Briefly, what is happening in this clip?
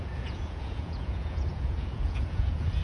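Outdoor ambience: a steady low rumble with scattered short, high chirps through it.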